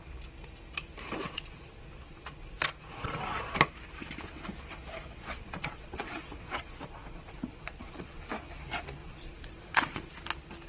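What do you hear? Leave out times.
Cardboard shipping boxes being cut open and unpacked: a box cutter slitting packing tape, flaps pulled back and packaging rustling, with scattered taps, scrapes and a few sharper knocks of cardboard.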